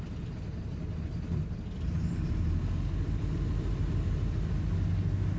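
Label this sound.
bus engine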